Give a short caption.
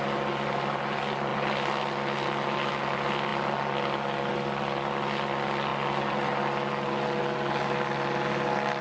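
Helicopter flying overhead with a slung work basket, its rotor and turbine making a steady drone.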